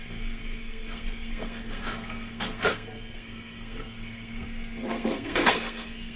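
A steady low hum with scattered mechanical clicks and rattles, the loudest cluster about five and a half seconds in.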